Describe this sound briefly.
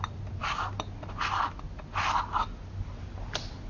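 A steel palette knife scraping paint across paper, about five short, faint strokes.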